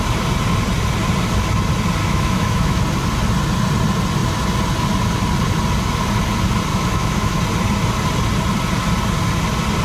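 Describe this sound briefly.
Tour helicopter in flight heard from inside the cabin: a steady, loud low rotor and engine rumble with a few steady whining tones over it.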